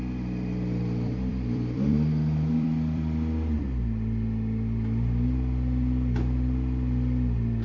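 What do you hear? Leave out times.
Engine of a compact wheeled mini loader running steadily under the operator as it drives and works its front bucket, the engine note shifting several times in pitch.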